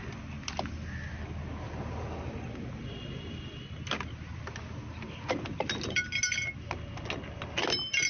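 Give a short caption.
Metal clicks and clinks from a rear drum brake's return springs and brake shoes being pried and unhooked with pliers.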